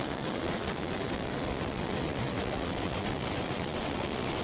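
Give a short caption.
Ocean surf: a steady rush of waves breaking on the shore.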